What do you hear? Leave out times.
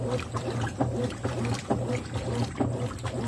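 Consul CWE13AB 13 kg top-load washing machine agitating a waterlogged blanket: a steady motor hum under regular back-and-forth churning and sloshing of water and heavy fabric.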